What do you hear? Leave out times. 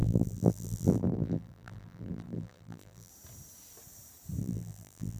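Wind buffeting the phone's microphone in gusts.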